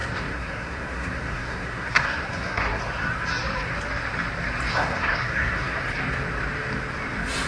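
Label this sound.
crowd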